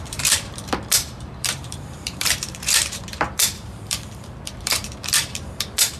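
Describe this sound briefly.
Spencer repeating rifle's action being worked by hand, the lever thrown open and shut and the hammer cocked.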